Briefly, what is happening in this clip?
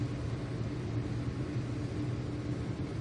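A steady low hum throughout, with faint scattered crunches of a cat chewing dry kibble from a metal plate.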